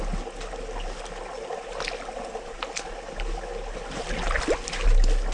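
Small waves lapping and trickling at the lake's edge, with a dull low thump about five seconds in.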